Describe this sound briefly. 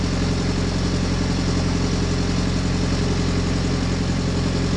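A river slow boat's engine running steadily: a loud, even low drone with a constant hiss over it.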